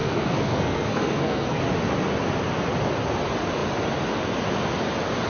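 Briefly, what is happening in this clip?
Fast-flowing river rushing over shallow rapids: a steady, even wash of water.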